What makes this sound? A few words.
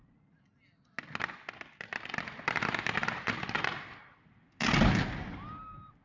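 fireworks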